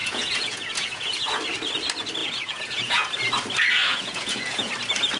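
A crowd of young quail chicks peeping continuously, many short high chirps overlapping. The sound cuts out for an instant near the end.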